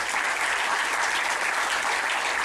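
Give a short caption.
Audience applauding.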